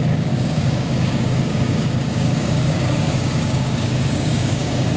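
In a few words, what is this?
freight train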